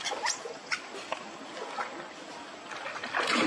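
Water splashing as long-tailed macaques bathe in a shallow pool: a few small splashes and drips, then a larger splash lasting about half a second near the end as one ducks under.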